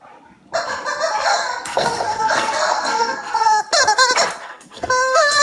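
Rubber chicken toy squawking as it is squeezed: a run of long, wavering squeals, starting just under a second in, with short breaks between squawks.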